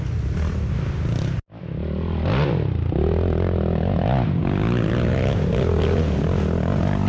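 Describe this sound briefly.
Racing quad (ATV) engine running and revving up and down, with scraping and clattering over rough ground.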